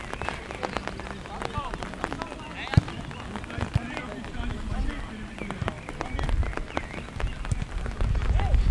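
Sideline sound of an amateur football game: players' shouts and calls, scattered sharp knocks of the ball being kicked, and wind buffeting the microphone with a low rumble, loudest in the second half.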